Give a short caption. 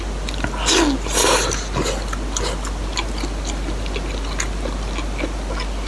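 A person slurping noodles from a bowl.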